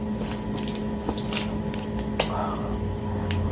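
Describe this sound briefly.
Scattered faint clicks and crinkles of a plastic freezer-pop sleeve being handled, squeezed and sucked on, over a steady low electrical hum.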